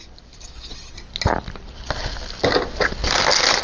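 Plastic packaging crinkling and rustling as cooler parts are unpacked by hand. It starts about one and a half seconds in with a couple of sharp clicks and grows busier toward the end.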